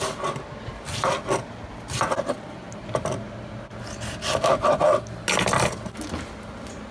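Serrated kitchen knife slicing a tomato on a wooden cutting board: a few separate knocks of the blade meeting the board, then a quicker, louder run of cuts about four and a half to six seconds in.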